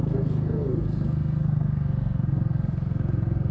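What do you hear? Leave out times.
2007 Kymco 250cc scooter's single-cylinder four-stroke engine running steadily while riding at low speed.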